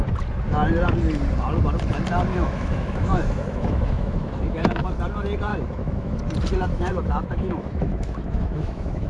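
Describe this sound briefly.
Wind buffeting the microphone in a steady low rumble, over choppy sea water washing around a small open boat.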